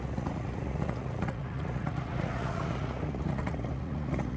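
Yamaha RX-King 135cc two-stroke motorcycle engines running at idle, a steady low drone, as more bikes pull up alongside.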